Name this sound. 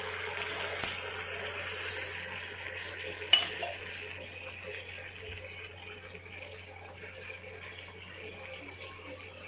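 simmering pot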